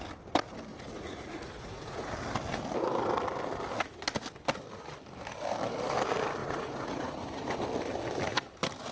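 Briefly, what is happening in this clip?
Skateboard wheels rolling on pavement, broken by repeated sharp clacks as the board is popped and slapped back down on landings.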